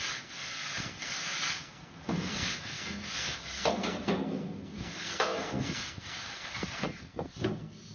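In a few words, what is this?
straight edge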